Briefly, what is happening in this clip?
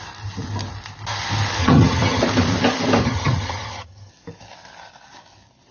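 Eggs scrambling in a small nonstick saucepan over a gas flame: a silicone spatula stirring and scraping the pan with soft scattered clicks.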